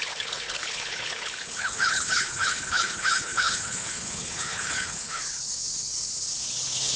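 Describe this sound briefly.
Outdoor ambience with a steady hiss.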